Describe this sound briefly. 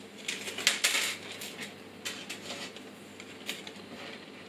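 Small metal power-supply screws clicking and clinking as they are handled, with the clear plastic parts bag rustling in short bursts, scattered irregularly.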